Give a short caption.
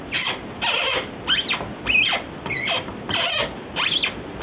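Agfa Rondinax daylight developing tank squeaking as its handle is turned to rotate the film reel through the fixer.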